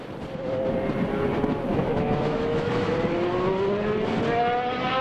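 IndyCar's Honda V8 racing engine at high revs on track, getting louder over the first second. Its note climbs, drops a little past halfway, and then climbs again.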